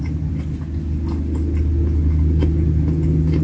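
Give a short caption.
A person biting into and chewing a KFC mac and cheese wrap.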